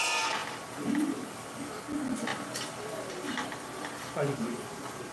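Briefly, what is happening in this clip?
Metal kitchen utensils and pans clinking: a few light clicks.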